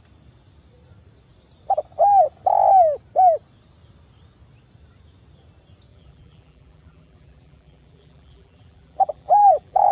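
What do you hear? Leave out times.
Spotted dove cooing.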